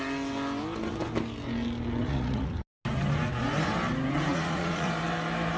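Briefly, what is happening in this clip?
Two nitrous-fed 3.5-litre street-race cars accelerating hard, engines revving up and holding high.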